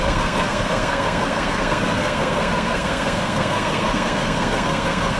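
Steady background noise with a faint hum, unchanging throughout and with no distinct events.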